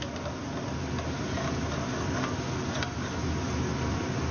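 Onions and red wine sizzling in a hot pan while a metal spatula stirs them and scrapes the pan bottom to deglaze it, with a few light scrapes and taps against the pan.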